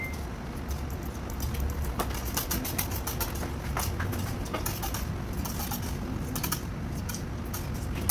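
Computer mouse in use for drawing: scattered light clicks and ticks over a steady low room hum.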